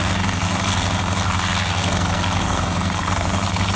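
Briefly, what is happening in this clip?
Schweizer 300 (Hughes 269) light helicopter running at flying speed, lifting off from grass into a low hover and climbing away: a steady engine drone with the rapid beat of the rotor blades.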